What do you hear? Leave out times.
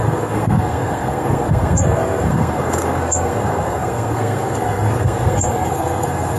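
Northern cardinal giving four sharp, high chip notes at irregular intervals, over faint low thumps and rumble.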